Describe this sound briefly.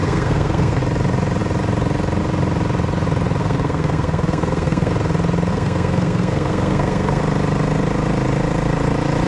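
Honda CBR motorcycle engine running steadily at an even, unchanging pitch.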